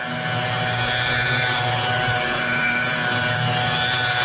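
Electric car buffer with a foam pad running at a steady speed on the paint, a constant motor whine, polishing off haze.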